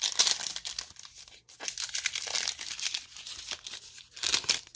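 A Diamond Kings trading card pack's wrapper being torn open and crinkled: a busy run of crackles and rustles, with one louder burst about four and a half seconds in, that stops just before the end.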